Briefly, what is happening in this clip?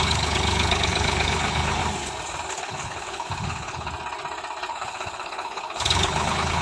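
Sonalika DI 750 tractor's diesel engine running at raised revs while its hydraulics tip a sand-loaded trailer.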